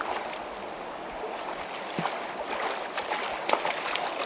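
Shallow stream water running steadily, with a few small splashes from a trout thrashing in a landing net held in the water.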